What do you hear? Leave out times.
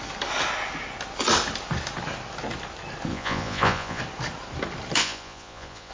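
Wooden spinning wheel turning, its wooden parts giving irregular knocks and clicks.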